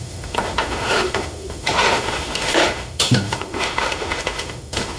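A metal spoon stirring crab curry in a pot, clinking and scraping against the pot in irregular knocks. The sharpest knock comes a little under three seconds in.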